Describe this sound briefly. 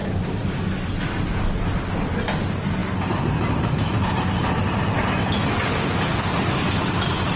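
High-reach demolition excavator with a telescopic boom, its diesel engine running steadily while it works, with a continual crackle and crunch of concrete and debris breaking away and falling from the silo top.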